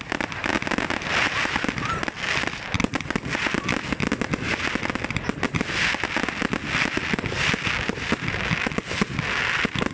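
Fireworks going off in a rapid, unbroken barrage: shells launched from the ground one after another, with bangs and crackling bursts overhead.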